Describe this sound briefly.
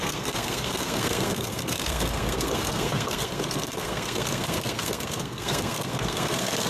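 Heavy rain pelting the roof and windows of a car, heard from inside the cabin as a dense hiss of countless drop impacts.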